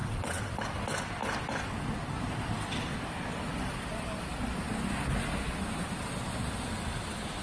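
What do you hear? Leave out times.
Automatic boom barrier opening.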